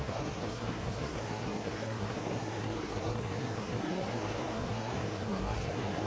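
Steady rushing noise of ocean surf, even and unbroken, with no distinct events.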